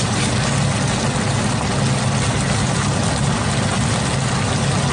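Chicken pieces sizzling in soy and oyster sauce in a non-stick wok on an induction hob, frying down to dry, a steady hiss with a steady low hum beneath it.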